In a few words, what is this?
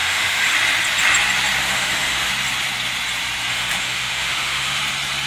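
tractor engine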